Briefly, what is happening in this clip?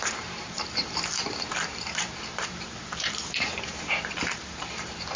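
A man chewing pancake-and-sausage on a stick: mouth-eating noises of irregular clicks and smacks with no set rhythm.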